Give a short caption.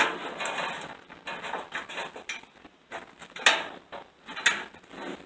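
Light metal clicks and rattles of nuts, bolts and hand tools being handled and fitted.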